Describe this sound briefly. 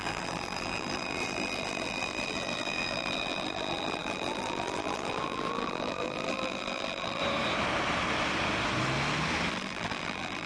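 Alstom Citadis 302 low-floor tram pulling away from the stop and passing close by. An electric whine climbs in pitch as it gathers speed, over the steady rolling noise of wheels on rails, with high whining tones that fade out as it leaves.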